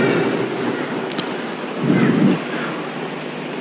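A pause in a speech over a PA system: the last word's echo dies away in a large hall, leaving low room tone with a faint, brief murmur about two seconds in.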